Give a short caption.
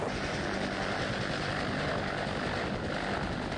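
Coast Guard HH-65 Dolphin helicopter lifting off and climbing away, its turbine and rotor noise loud and steady.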